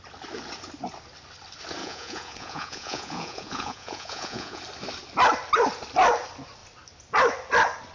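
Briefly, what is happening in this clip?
Dogs play-fighting in shallow pond water: loud barks in quick bursts of two to four, with water splashing and sloshing between them.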